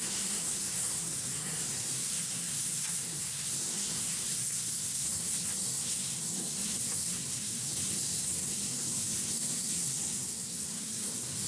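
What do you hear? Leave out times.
Gravity-feed compressed-air paint spray gun hissing steadily as paint is sprayed, over a steady low hum.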